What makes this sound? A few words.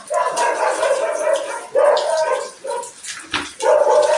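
puppy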